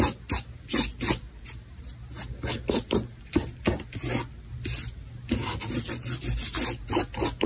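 Fingertips rubbing washable finger paint across paper: faint, repeated short scratchy strokes, several a second.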